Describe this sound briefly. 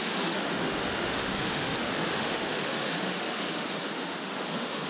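Ocean surf.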